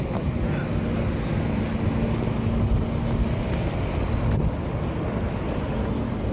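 Outdoor wind buffeting the microphone, with a steady low hum that stops about four and a half seconds in.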